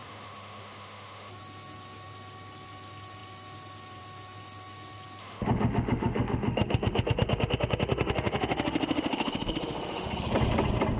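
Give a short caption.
A toy tractor's small electric water-pump motor runs with a steady hum and whine.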